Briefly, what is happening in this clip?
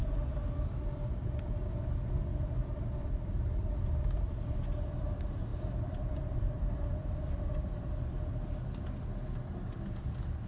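Hyundai ix35 driving, heard from inside the cabin: low road and tyre rumble with a steady whine from the front of the car running over it. The whine remains with new front hub bearings fitted, and the mechanic suspects the transfer case.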